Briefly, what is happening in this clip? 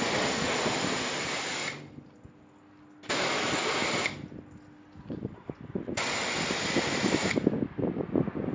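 Pressure-washer lance spraying water onto a car's bodywork: a loud, steady hiss.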